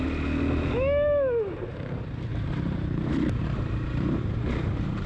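Husqvarna 501 dual-sport motorcycle's single-cylinder four-stroke engine running steadily under way on a dirt trail, with rough trail noise. A short tone rises and falls once about a second in.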